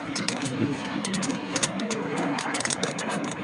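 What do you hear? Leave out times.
Small metallic clicks and taps of pliers and an adjustable wrench working a nut on the bolt that fastens a steel blade to its wooden handle, over a steady background noise.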